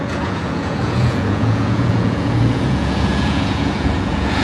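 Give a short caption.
Road traffic: a steady engine rumble.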